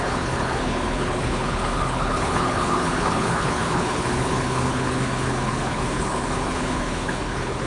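Steady low hum of road traffic and idling bus engines.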